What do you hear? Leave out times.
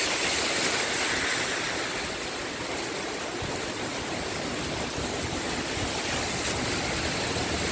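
Heavy rain pouring onto a street and pavement, a steady hiss.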